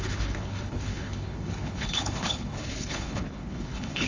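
Shoulder-strap hardware on a nylon tool backpack clinking as the strap's clip is handled against the bag's side tab: two sharp clicks close together about two seconds in, over quiet rustling of the strap and fabric.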